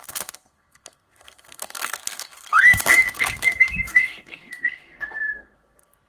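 Foil booster-pack wrapper crinkling and tearing as it is opened and the cards are drawn out, with a person whistling one note that slides up and holds for about three seconds.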